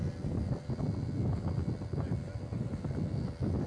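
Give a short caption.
Wind buffeting the microphone of a camera moving along a road, a loud, uneven rush with constant fluttering gusts.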